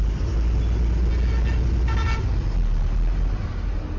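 Truck's diesel engine running, heard from inside the cab as the truck creeps forward a short way, with a short horn toot about two seconds in.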